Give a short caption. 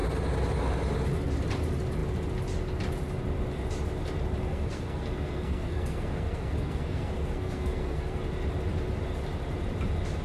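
KiHa 40 diesel railcar's engine idling with a steady low rumble while the car stands at a station, heard from inside the car.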